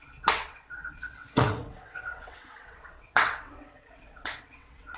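Hands slapping a ball of soft paratha dough between the palms while shaping it: four sharp slaps, roughly one to two seconds apart.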